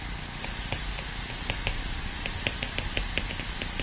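Stylus tip tapping on a tablet's glass screen during handwriting: a faint, irregular run of light ticks, several a second.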